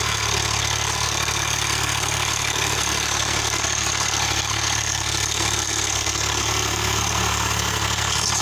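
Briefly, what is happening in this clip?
Swaraj 855 tractor's three-cylinder diesel engine running steadily under load while pulling a disc harrow through tilled soil. It grows louder as the tractor approaches.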